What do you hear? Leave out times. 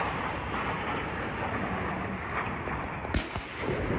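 Su-25 attack jet's twin turbojet engines making a loud, steady noise as it flies low past.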